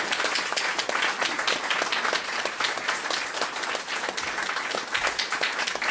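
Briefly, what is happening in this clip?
Audience applauding.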